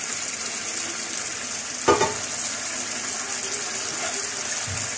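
Beef and tomato masala sizzling and bubbling in oil in a non-stick wok as its water cooks off, a steady high hiss. A brief sharp sound about two seconds in.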